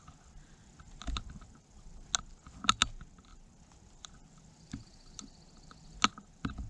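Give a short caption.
Footsteps on dry leaf litter, twigs and loose rock.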